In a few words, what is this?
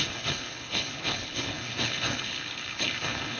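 welding arc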